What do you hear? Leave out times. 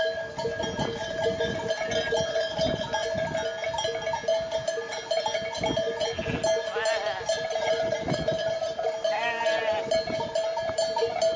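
Bells on grazing livestock ringing and clanking.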